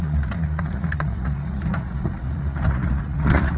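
Suzuki Samurai driving a rough dirt trail, heard from inside the cabin: a steady engine drone with scattered knocks and rattles from the bumpy ground, one louder knock a little before the end.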